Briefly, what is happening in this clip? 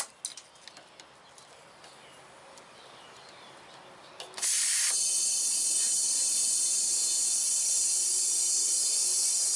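Compressed air hissing through a straight brass air chuck pressed onto a lawnmower tire's valve stem, inflating the tire.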